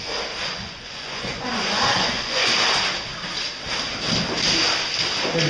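Scuffing and rustling of people moving over cave rock, with a few sharp knocks and a louder rush of noise about two and a half seconds in; faint voices come in near the end.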